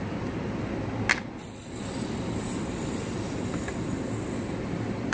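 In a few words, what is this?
bucket lid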